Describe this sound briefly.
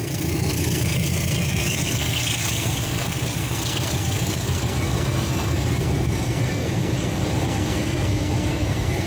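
Passenger train coaches rolling past close by, a steady rumble of steel wheels on rail.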